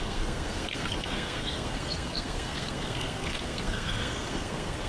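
Water sloshing and splashing at the pond's edge as a fish is let go from a landing net by hand, with a couple of short splashes.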